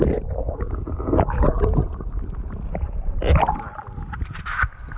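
River water sloshing and gurgling around a camera held underwater, heard as a muffled low rumble with scattered splashes while a smallmouth bass is let go by hand. The sound opens up near the end as the camera comes out of the water.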